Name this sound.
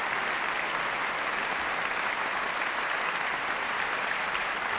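audience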